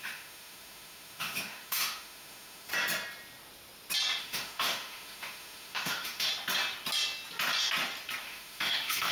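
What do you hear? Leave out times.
Popcorn kernels popping in a covered metal pot on the stove, the kernels pinging off the lid and sides.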